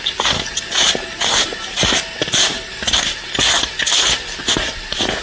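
Footsteps crunching in snow at a steady walking pace, about two steps a second.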